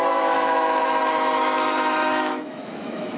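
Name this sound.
freight train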